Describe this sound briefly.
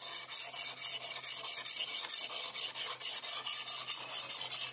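A wet oval sharpening stone rasping in rapid, even back-and-forth strokes along a sickle's chipped steel edge, grinding the chips out to restore the blade's shape.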